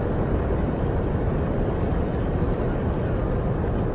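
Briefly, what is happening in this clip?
Steady, low rumble of distant surf breaking on the beach, with no single wave standing out.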